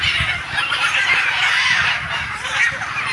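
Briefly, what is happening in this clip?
Caged parrots and other aviary birds squawking.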